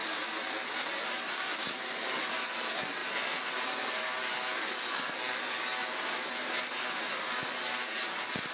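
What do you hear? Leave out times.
Tesla coil firing, its sparks arcing off the top with a loud, steady, harsh buzz.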